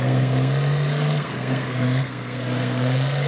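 International Harvester 766 farm tractor's diesel engine revving in short surges, its pitch climbing and dropping back three times, as the tractor creeps forward hooked to the pulling sled.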